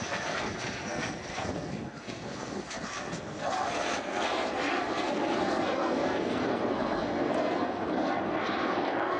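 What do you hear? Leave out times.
Jet aircraft engine on a low display pass.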